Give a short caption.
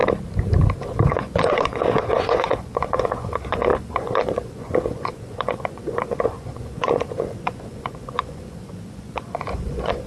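Irregular crunching and clicking of footsteps on dry leaves and ground litter.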